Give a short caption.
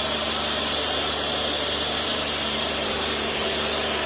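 Pressure washer running with a foam lance, spraying a thick coat of cleaning foam.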